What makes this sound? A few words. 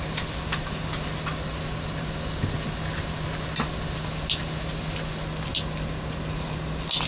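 paper rustling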